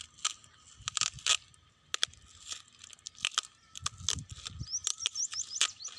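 Parcel tape and plastic wrapping crackling and tearing in irregular sharp bursts as it is picked open by hand. A bird twitters briefly near the end.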